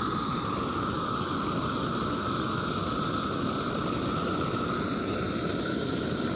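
Propane wand torch burning with a steady, even rushing noise as its flame melts a rope of tar crack-filler into a driveway crack.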